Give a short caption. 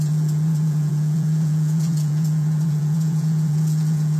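Turmeric grinding plant running: a loud, unchanging machine hum as the screw feeder in the hopper turns through dried turmeric fingers, with faint scattered clicks over it.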